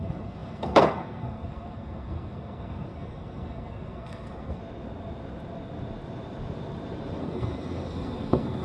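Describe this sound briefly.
Modern articulated low-floor tram running past.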